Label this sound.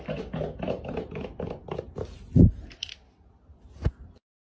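pet footsteps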